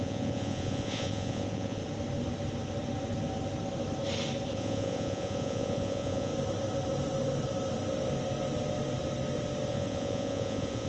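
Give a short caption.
Inside a moving Waratah Series 2 electric train.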